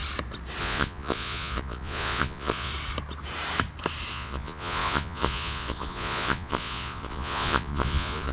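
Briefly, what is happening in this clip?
Manual air pump inflating a chamber of an Intex Excursion 5 vinyl boat.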